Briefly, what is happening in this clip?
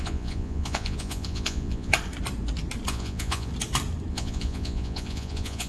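Typing on a compact pink keyboard: quick, irregular key clicks throughout, over a steady low hum.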